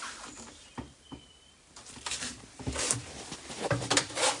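Scattered light knocks and clicks from fittings and the camera being handled in a small washroom, with a brief faint squeak about a second in.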